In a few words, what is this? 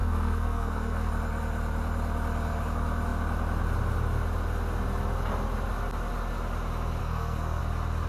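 car engine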